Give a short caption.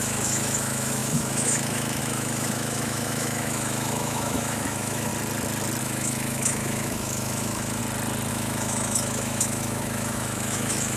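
Tecumseh Snow King single-cylinder engine on a Troy-Bilt snowblower running at a steady speed, with brief sharp clicks now and then.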